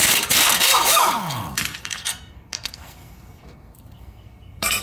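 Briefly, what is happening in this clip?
Impact wrench with a 19 mm socket hammering loose the two brake caliper mounting bracket bolts: two bursts of rapid impacts, each ending in a falling whine as the motor winds down. Metal clicks come between them.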